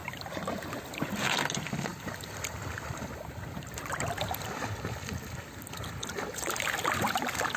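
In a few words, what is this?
water lapping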